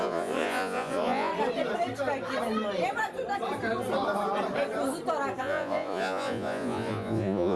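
Several men talking over one another at a table: overlapping conversational chatter in a room.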